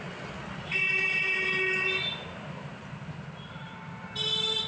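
A vehicle horn sounds for about a second, then a shorter, brighter toot near the end, over a steady low background rumble.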